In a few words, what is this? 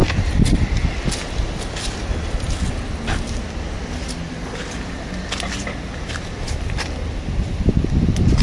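wind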